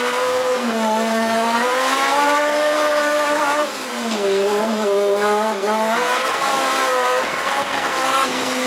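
Toyota AE86's carbureted four-cylinder engine running at high revs under load while the car drifts. The revs climb at the start, hold, then dip and pick back up several times as the driver lifts and gets back on the throttle, with tyre noise underneath, heard from inside the cabin.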